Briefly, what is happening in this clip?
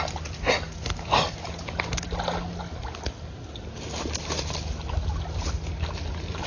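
A dog close by, panting and scuffing about on loose creek-bed gravel.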